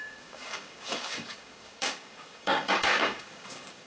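A clear plastic stay-wet palette box being handled and set down: a single sharp knock about halfway through, then a quick cluster of clattering knocks near the end.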